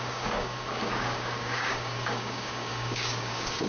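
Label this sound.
cat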